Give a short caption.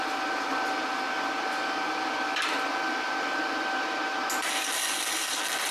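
Wire-feed MIG welder arc crackling as a steel bracket is welded on.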